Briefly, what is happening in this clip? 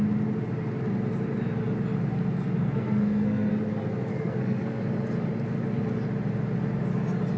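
Coach bus engine running, heard from inside the passenger cabin as a steady low drone whose pitch shifts several times with the gears.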